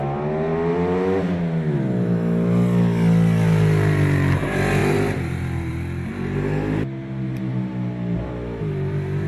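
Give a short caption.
Ducati 899 Panigale's Superquadro V-twin engine revving hard, its pitch climbing and dropping again and again as it accelerates and shifts, with the sound changing suddenly at several edits.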